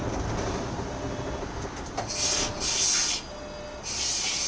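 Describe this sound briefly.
City bus running, heard from the driver's seat: steady engine and road noise.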